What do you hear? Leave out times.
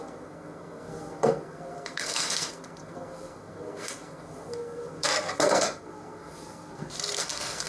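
A metal baking tray knocking and clattering.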